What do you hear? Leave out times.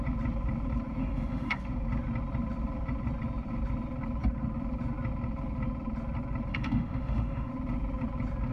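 ATV engine idling steadily while the machine stands parked.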